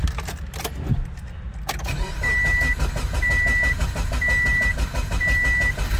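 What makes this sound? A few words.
car engine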